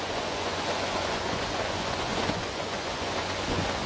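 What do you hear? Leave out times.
Hurricane wind howling with heavy rain falling, a steady, even rush of noise.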